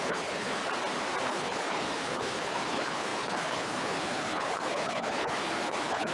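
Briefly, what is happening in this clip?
Mountain stream rushing over rocks, a steady rush of water that grows slightly louder as it goes.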